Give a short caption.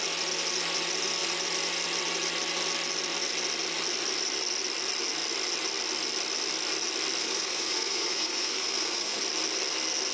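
Bosch angle grinder fixed to a small lathe, its disc grinding a hardened ball screw spindle turning in the chuck: a steady high whine over the hiss of abrasive grinding on hardened steel.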